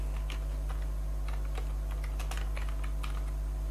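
Typing on a computer keyboard: a quick, irregular run of key clicks. A steady low electrical hum runs underneath.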